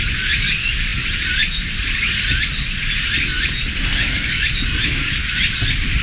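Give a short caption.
Outdoor park ambience.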